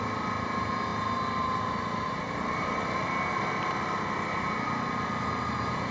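Yamaha Grizzly 550 ATV's single-cylinder four-stroke engine running steadily while riding along at road speed, with a steady high whine over the engine and road noise.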